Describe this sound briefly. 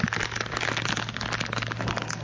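Clear plastic packaging of a nylon fuel line repair kit being torn open and crinkled: a dense run of crackles, over a steady low hum.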